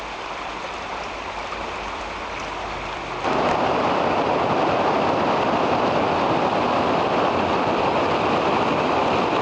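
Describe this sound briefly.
River water flowing over granite ledges and small rapids.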